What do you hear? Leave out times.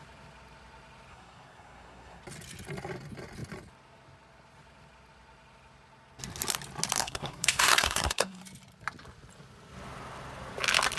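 A car tyre rolling over small objects and crushing them: about five separate bouts of loud cracking and crunching, with the low hum of the slow-moving car between them.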